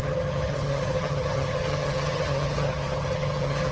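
A field of IndyCar engines, 3.5-litre Honda V8s running on ethanol, idling together on pit road after being started: a steady, unbroken engine drone.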